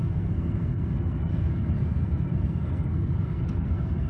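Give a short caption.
Cabin sound of a Boeing 777-200 with Pratt & Whitney engines taxiing, heard from a seat over the wing: a loud, steady low drone with a faint thin whine above it.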